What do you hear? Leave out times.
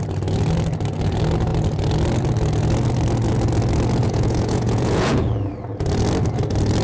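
Supercharged 521-cubic-inch BAE Hemi on methanol in a drag-racing Holden VT Commodore.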